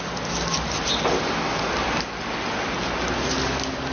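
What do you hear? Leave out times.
A kākā parrot chewing and biting food held in its foot, its beak making a dense run of small, crisp clicks and crackles over a steady background hiss.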